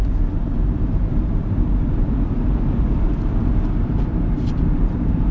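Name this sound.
car interior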